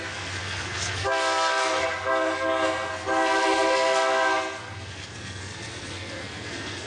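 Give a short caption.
Diesel-hauled freight trains rolling past, the freight cars clattering over the rail joints.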